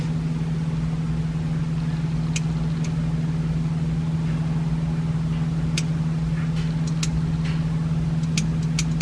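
Chevrolet 283 V8 idling steadily, an even low hum, with a few faint sharp ticks scattered through.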